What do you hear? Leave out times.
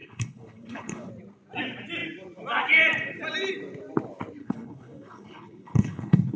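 A football being kicked on artificial turf.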